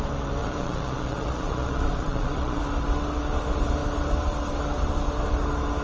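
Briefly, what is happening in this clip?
Stand-up jet ski engine running at a steady speed, with water and wind noise.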